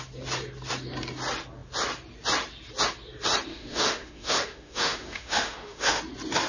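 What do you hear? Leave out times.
A grooming brush stroked repeatedly through an American Akita's thick double coat, pulling out loose undercoat.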